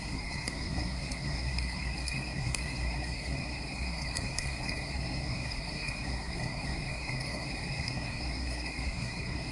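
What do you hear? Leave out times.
Wood fire crackling.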